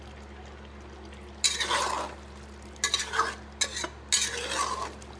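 A steel spatula stirring and scraping through chunks of chicken curry in a pot: about four scraping strokes, beginning a little over a second in. A steady low hum runs underneath.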